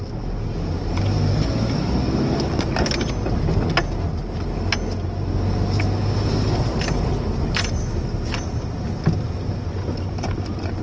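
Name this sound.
truck engine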